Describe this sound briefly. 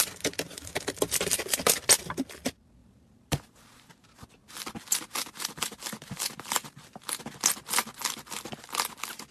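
Slime squished and pressed by hand, giving trains of sticky clicks and pops.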